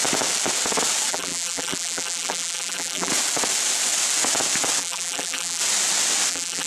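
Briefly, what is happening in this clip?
Aerial fireworks display.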